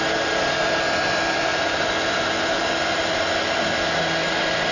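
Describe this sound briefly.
Small handheld heat gun running steadily, blowing hot air with a constant high whine, warming the vinyl sticker while it is squeegeed flat.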